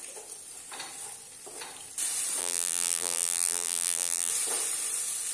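Wooden spatula stirring and scraping a thick onion, ginger, garlic and green-chilli paste as it fries in oil in a nonstick kadhai, with sizzling. A little over one and a half seconds in, a steady high hiss comes in suddenly and holds.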